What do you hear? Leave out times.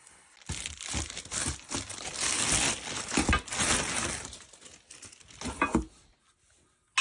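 Clear plastic wrapping rustling and crinkling while steel desk-frame parts of a Flexispot E7 Plus base are unpacked from a cardboard box, in bursts, with light metallic clinks as the parts knock together.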